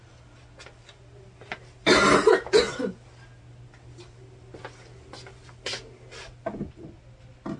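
A person coughing, two rough coughs in quick succession. Around them are light clicks and knocks of small items being handled and set down on a shelf.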